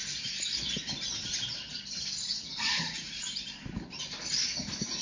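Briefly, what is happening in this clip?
European bee-eater nestlings giving their food-begging calls: a constant chorus of thin, high cheeps.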